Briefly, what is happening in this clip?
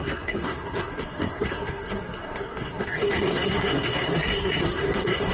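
A KitchenAid stand mixer starts up with its wire whisk beating two sticks of still-hard butter in a steel bowl: a steady motor whine with rapid clattering of the whisk.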